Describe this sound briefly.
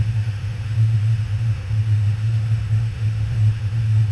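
KTM 990 Adventure R's V-twin engine running steadily at cruising speed, mixed with steady wind rush on a helmet-mounted microphone.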